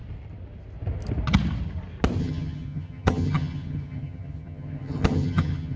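Aerial firework shells bursting in quick succession: about six or seven sharp bangs, some coming in close pairs, over a continuous low rumble.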